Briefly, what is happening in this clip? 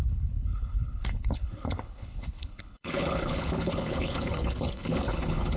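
Scattered knocks, taps and scrapes of cinder blocks being set in place by hand.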